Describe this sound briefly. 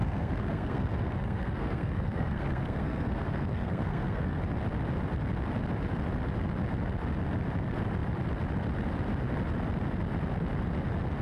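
MD600N helicopter in flight: a steady turbine and rotor noise, heard with wind on the microphone.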